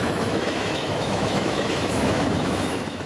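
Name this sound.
train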